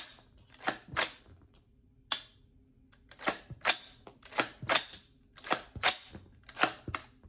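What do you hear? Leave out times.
A .350 Legend AR-15's action being cycled by hand, live rounds feeding from the magazine, chambering and ejecting one after another.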